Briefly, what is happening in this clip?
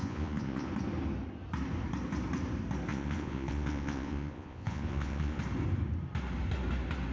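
Davul, the large Turkish double-headed bass drum, beaten with repeated heavy thumps.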